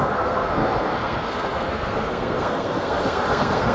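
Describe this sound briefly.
Gulf of Mexico waves breaking and washing up the beach.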